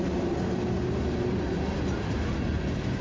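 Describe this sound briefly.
Freight hopper cars of a ballast train rolling past close by: steel wheels running on the rails in a steady, loud rumble that keeps up without a break.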